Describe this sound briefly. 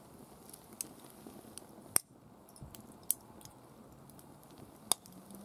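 Fire crackling in a grill, with irregular sharp pops over a steady low rush of burning.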